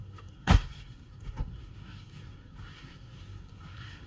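A sharp thump about half a second in and a lighter click a second later, then soft rustling as a new baseball cap is pulled on and adjusted.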